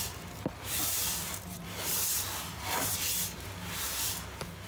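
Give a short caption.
Wooden spatula stirring roasted sesame seeds and jaggery syrup in a steel pot, scraping and rubbing against the pot in irregular repeated strokes, with a couple of sharp knocks early on.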